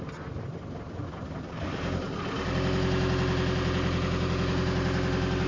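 Sailing yacht's inboard engine running steadily while motoring in a calm, growing noticeably louder about one and a half to two and a half seconds in and then cutting off abruptly.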